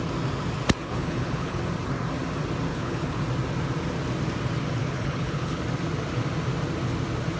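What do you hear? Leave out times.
Dometic 15,000 BTU rooftop air conditioner running steadily, a low hum with fan rush, heard from inside the trailer.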